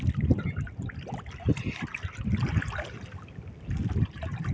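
Shallow sea water splashing and sloshing in irregular bursts as a person wades and ducks under the surface.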